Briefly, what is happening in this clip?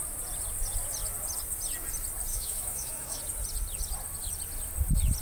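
Rural outdoor ambience.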